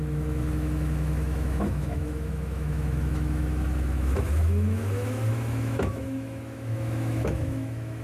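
Iveco mixer's engine running steadily, rising in pitch about four and a half seconds in as it speeds up. A regular clank about every one and a half seconds as the mixing shaft and paddles turn.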